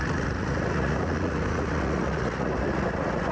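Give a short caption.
Motorcycle engine running while riding along a town street, with a steady rush of wind and road noise on the handlebar-mounted microphone.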